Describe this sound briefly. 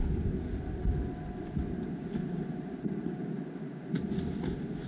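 Irregular footsteps on a forest trail, with sharp snaps and crackles of twigs and dry leaf litter, over a steady low noise on the microphone.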